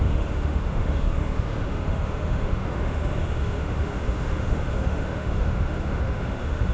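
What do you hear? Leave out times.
A small motorbike's engine running steadily on the move, with wind buffeting the microphone.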